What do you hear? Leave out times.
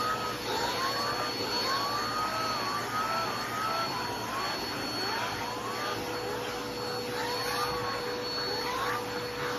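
Vacuum cleaner running steadily through a hose and clear upholstery tool, sucking crumbs and grit off microfiber sofa cushions. A steady whine sits over the motor noise, with light ticks of debris going up the hose. Clusters of short squeaks rise and fall in pitch.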